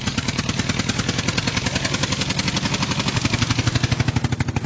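Tractor engine running with a fast, even putter of about twelve beats a second, fading out near the end.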